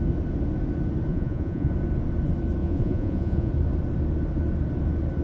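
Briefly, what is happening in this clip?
Cabin noise of a Boeing 737-700 climbing after takeoff, heard from a seat over the wing: the steady sound of its CFM56 turbofan engines, a deep rumble with a thin whining tone on top.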